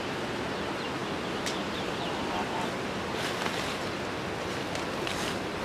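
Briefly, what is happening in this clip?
Steady outdoor rushing noise, with a few sharp single clicks and snaps scattered through it.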